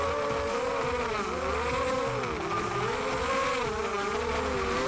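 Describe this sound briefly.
Onboard audio from an Emax 250 racing quadcopter: its four brushless motors and propellers whine steadily, the pitch rising and falling constantly with the throttle.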